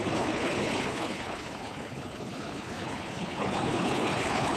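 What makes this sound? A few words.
ocean waves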